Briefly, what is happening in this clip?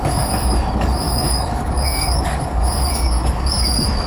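Passenger cars of a slow-moving train rolling past in a backing move: a steady low rumble from the wheels and trucks, with some wheel squeal and clickety-clack over the rail joints.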